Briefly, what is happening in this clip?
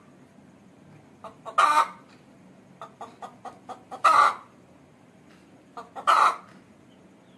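Aseel hen cackling: each phrase is a run of short clucks ending in one loud, drawn-out call.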